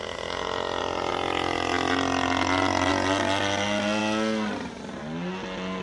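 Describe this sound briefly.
Radio-controlled model airplane's motor and propeller droning in flight.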